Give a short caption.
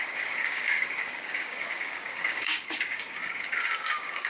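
Pliers cracking and snapping pieces off the hard shell of a plum pit.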